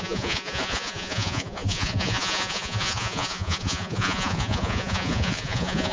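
Dry fishing groundbait being poured and stirred by hand: a dense, crackling rustle, with wind rumbling on the microphone.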